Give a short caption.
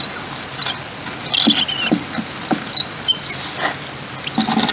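Cockatiel chicks squeaking and peeping in the nest box: short, high, scattered chirps.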